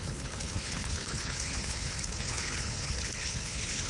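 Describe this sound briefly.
Brush pile and dry grass burning: a steady rushing noise from the flames, thick with small sharp crackles and pops.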